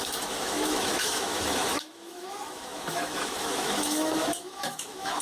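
A perforated metal ladle stirring and scraping through chicken masala in a metal pot, with a steady frying noise. It cuts out suddenly about one and a half seconds in, then builds back up and dips briefly once more later on.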